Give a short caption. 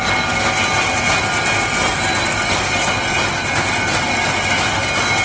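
Rubber deflashing machine running: a steady mechanical noise with a constant high whine, and the vibrating mesh separator tray shaking rubber parts and flash.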